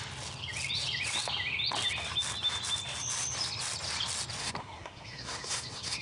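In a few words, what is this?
paint roller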